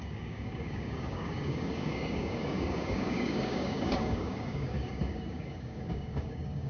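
Hiroden 700-series streetcar no. 711 moving off and rolling past close by, its wheels running on the track. The rumble builds to its loudest about halfway through, with a sharp click near the peak, then eases as the tram moves away.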